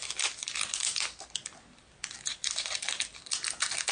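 Clear plastic film wrapped around a nail file crinkling and tearing as it is picked open with a pointed tool: faint, irregular crackles and small snaps, with a short pause about halfway.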